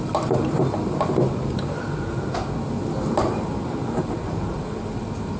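A few small clicks and taps from handling a miniature bust and a paintbrush: a quick cluster about half a second in and one sharper click a little past the middle, over a low steady background hum.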